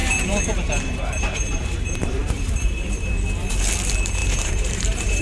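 Indistinct talking of several people at a busy market stall, over a steady low hum and a faint high steady tone.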